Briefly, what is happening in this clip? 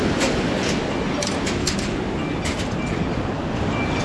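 Steady rushing of water churning through a spillway, with scattered light clicks and taps over it.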